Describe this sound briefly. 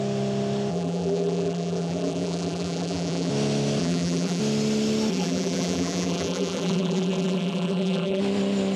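Turbocharged Pro Stock diesel pickup engine at full throttle pulling a weight-transfer sled.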